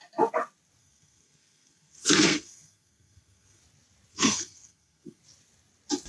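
A metal spatula stirring sliced mushrooms and vegetables in a stainless steel pan, heard as a few short, separate scrapes.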